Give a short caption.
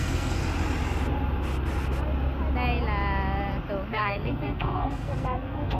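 Road vehicle rumble with people talking over it.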